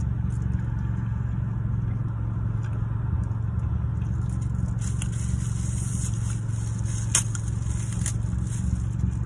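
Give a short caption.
Steady low hum of a car idling, heard from inside the cabin, with a faint high hiss over it. Small crackling clicks of someone chewing bread come through now and then.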